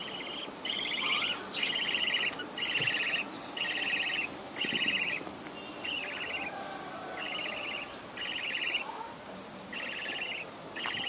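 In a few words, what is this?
budgerigar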